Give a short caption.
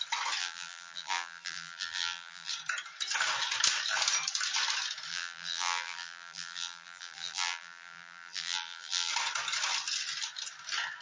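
Dozens of small balls rolling around the transparent plastic funnel bowls and dropping down the plastic tubes of a toy marble run.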